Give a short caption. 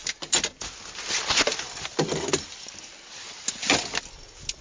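Fishing gear being handled in a car's open hatchback boot: a series of rattles, clinks and knocks from rods and tackle.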